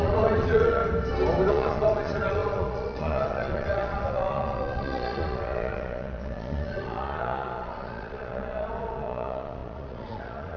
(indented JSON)
{
  "title": "Pau. Tour de France 'caravan'",
  "date": "2011-07-15 11:44:00",
  "description": "Le Tour 'caravan'. An advertising and promotional vehicle cavalcade that precedes the racing cyclists approximately one hour before the actual race itself passes by. Sound bouncing around in between the buildings from the next street, 300m away",
  "latitude": "43.31",
  "longitude": "-0.38",
  "altitude": "211",
  "timezone": "Europe/Paris"
}